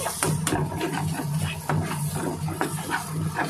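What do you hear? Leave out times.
Chopped red onion and garlic sizzling in melted butter in a stainless steel pan.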